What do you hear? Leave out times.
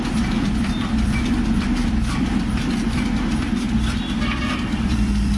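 Diesel engine of an XCMG horizontal directional drilling rig running steadily with a constant hum.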